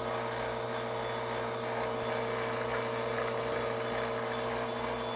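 Espresso machine's pump running steadily during shot extraction, a low even hum with a few steady tones.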